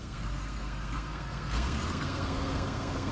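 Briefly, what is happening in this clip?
Heavy diesel equipment running.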